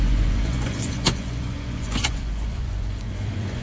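Small metal items jingling twice, about a second and two seconds in, as the driver rummages in the truck cab, over a steady low hum of the vehicle.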